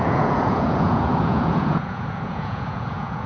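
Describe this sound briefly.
Outdoor dawn ambience: a steady high-pitched insect chorus over a low rumble of distant road traffic.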